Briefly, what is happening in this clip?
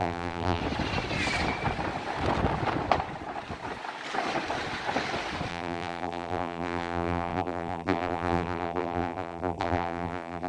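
New Year's fireworks going off all around: a continuous din of overlapping distant bangs and crackles.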